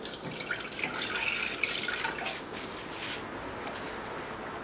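Milk pouring from a plastic measuring cup into a small stainless-steel saucepan: a trickling splash that stops about two and a half seconds in.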